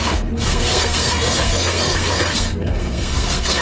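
A palm rolling a piece of bread dough into a ball on a floured wooden board, a soft rubbing against the wood.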